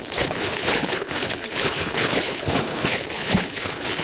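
Clear plastic packaging bags crinkling and rustling as clothing is handled and pulled out of them, with one dull thump about three and a half seconds in.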